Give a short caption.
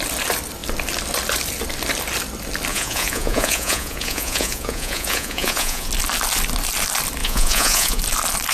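Gloved hands mixing wet, sticky dough in a glass bowl: the disposable plastic gloves crinkle and the dough squelches in irregular little crackles.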